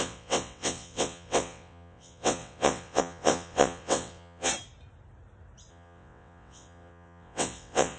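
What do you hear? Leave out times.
Hand hammer driving nails into timber.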